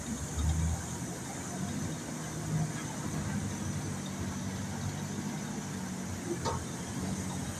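Forklift engine running steadily, a low hum with a constant hiss above it and a single sharp click about six seconds in.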